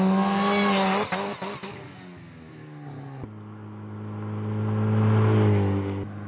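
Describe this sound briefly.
Supercharged four-cylinder engine of a DF Goblin kit car (Cobalt SS Ecotec) accelerating through the gears, its revs climbing and dropping at each shift.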